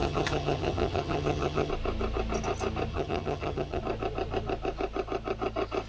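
Spirit box (ghost box) radio sweeping rapidly through stations: a fast, even chopping of static and broken radio fragments, about eight pulses a second, with shifting low tones underneath.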